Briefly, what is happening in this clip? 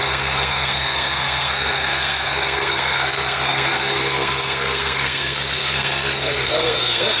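Align T-Rex 600E electric RC helicopter in flight: a steady high whine from the brushless motor and drivetrain over a rapid chop from the rotor blades, with the pitch shifting as it manoeuvres.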